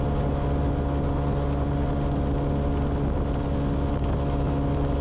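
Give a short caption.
125cc motorcycle engine running at a steady cruising speed, its hum even and unchanging, over a steady rush of riding noise.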